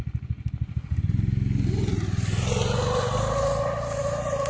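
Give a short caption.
Snowmobile engine running with a fast low throb.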